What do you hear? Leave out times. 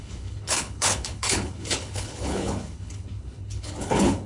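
Rustling and handling of a large bouquet of fresh flowers on a wooden table, with stems and foliage brushing and being set down.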